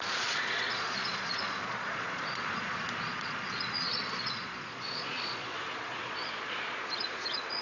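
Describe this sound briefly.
Outdoor woodland ambience: irregular short high chirps over a steady background hiss.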